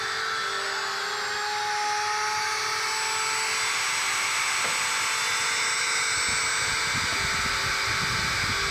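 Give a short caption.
Home-built CNC PCB drilling machine at work.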